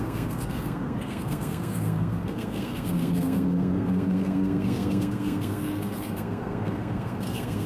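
Coarse salt being sprinkled from the fingers onto a raw chicken thigh on a ceramic plate, and the meat handled and turned over: irregular light ticks and rustles of grains and fingers.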